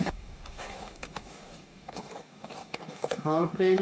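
Scattered light clicks and taps of a metal spoon against a plastic blender jar as thick honey is scraped in, followed by a man talking near the end.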